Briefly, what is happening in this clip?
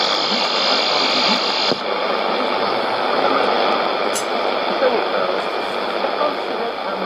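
Voice of Nigeria's English shortwave broadcast on 15120 kHz, heard through a Sony ICF-2001D receiver's speaker as a weak signal: indistinct speech buried in heavy static hiss.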